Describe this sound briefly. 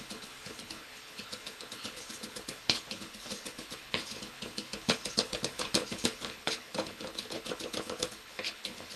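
Cleaver mincing garlic on a plastic cutting board: a fast run of light taps of the blade on the board, with a few harder knocks.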